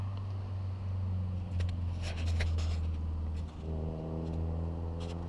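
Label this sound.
car engine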